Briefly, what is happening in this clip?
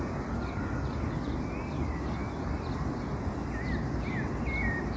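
Night-time outdoor ambience: a steady low background noise with repeated runs of short, high, falling chirps from a small calling animal.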